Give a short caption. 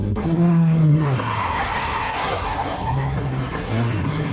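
Car engines revving hard and changing gear at speed, pitch climbing and dropping several times, with tyres squealing and skidding.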